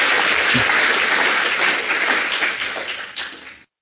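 Audience applauding, the clapping slowly dying away and then cut off abruptly near the end.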